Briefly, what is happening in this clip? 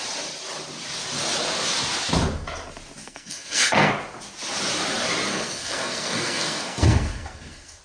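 Tapepro compound applicator tube with a CF-75 corner finisher head working drywall internal corners: irregular knocks and thumps, about eight in all, as the tube and head are set into and pushed along the corner, with a scraping hiss in between.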